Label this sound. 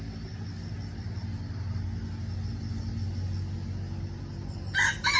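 rooster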